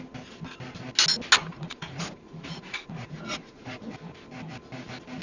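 Hand tools and steel parts clinking and knocking while a Jeep front axle is worked on, with three sharp clicks from about one to two seconds in, and lighter handling noises around them.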